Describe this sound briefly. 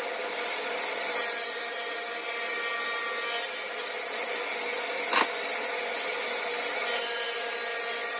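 Table saw running with a steady motor whine as its blade crosscuts dark hardwood strips pushed through on a sled.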